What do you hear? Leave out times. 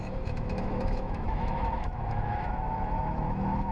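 Subaru Impreza WRX STi's built, turbocharged EJ flat-four heard from inside the cabin under hard track driving, its pitch climbing and dropping repeatedly through the gears. Tyres squeal at times as the car slides through corners.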